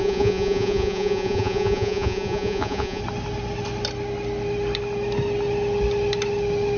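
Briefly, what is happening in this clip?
A steady, pitched machine hum runs throughout.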